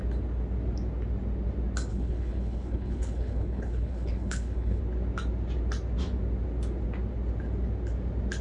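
Small dog chewing a green toy: irregular sharp clicks of teeth on the toy, spaced from a fraction of a second to over a second apart, over a steady low hum.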